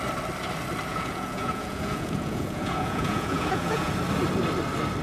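Engine of a jeep converted to run on rails, running steadily as it passes along the track, with a steady whine over a low rumble. Onlookers' voices mix in.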